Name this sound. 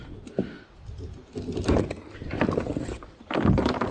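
packing strap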